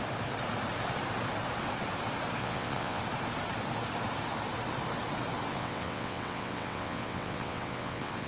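Creek water rushing over a small cascade at a fallen log, a steady rush that slowly grows softer.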